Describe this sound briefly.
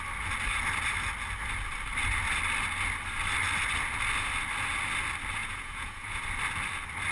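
Wind rushing over the microphone of a camera riding on a road bicycle in a moving pack, with low rumble from the road, as a steady hiss that swells and eases in loudness.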